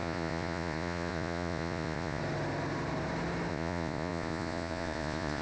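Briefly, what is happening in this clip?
Diesel engines and machinery running in a cargo ship's engine room: a loud, steady drone with several constant humming tones over it.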